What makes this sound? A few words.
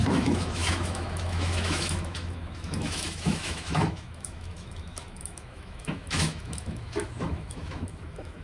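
handling noise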